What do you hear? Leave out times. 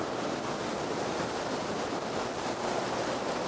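Steady rush of wind on the microphone of a motorcycle riding at road speed, with the motorcycle's engine faint beneath it.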